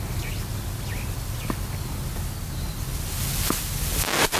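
A few faint, sharp knocks of tennis balls bouncing and being tapped with rackets, spaced a second or two apart, over a low steady outdoor background. Near the end comes a short, loud rush of noise with a sharp click.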